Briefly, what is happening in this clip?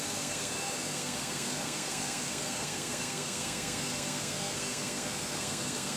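BK37-8ZG screw air compressor running steadily: a loud even mechanical rush with a low hum and a thin, high, constant whine over it.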